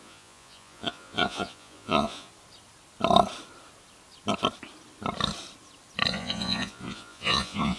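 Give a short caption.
Kune Kune pigs grunting.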